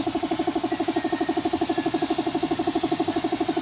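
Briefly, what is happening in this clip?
Air compressor running steadily under the hiss of a spray gun spraying a finish coat.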